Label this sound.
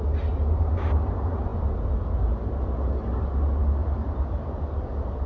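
workshop noise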